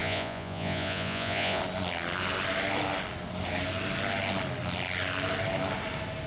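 Radio-controlled helicopter in flight: a steady high motor whine with a rotor whoosh that swells and fades every two seconds or so as it manoeuvres.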